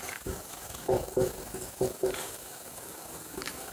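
Marker pen writing on a whiteboard: a few short, faint strokes, two pairs about a second in and two seconds in.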